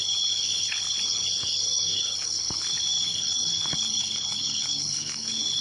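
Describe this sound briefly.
Steady high-pitched insect chirring, with a few faint scattered clicks.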